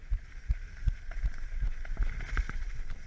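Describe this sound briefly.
Mountain bike riding fast down a dirt forest trail: wind buffeting the microphone over a low rumble of tyres on dirt, with frequent rattling knocks from the bike going over roots and bumps.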